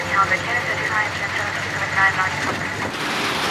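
Low, steady rumble of scene ambience, with faint distant voices heard twice. The rumble drops away about two and a half seconds in.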